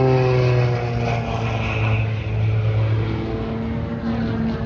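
Twin-engine jet airliner on landing approach passing low overhead: its engine whine slides down in pitch as it goes by. A steady low drone continues as the aircraft flies away.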